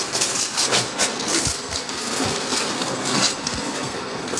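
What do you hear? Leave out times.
Clothing being handled, rustling and crinkling irregularly.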